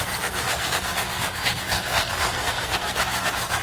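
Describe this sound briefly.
A bristle brush scrubbing foamy cleaner into a leather loafer in rapid back-and-forth strokes, a wet, bristly rasp.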